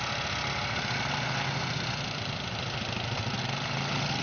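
Quad bike (ATV) engines running at a fairly steady pitch.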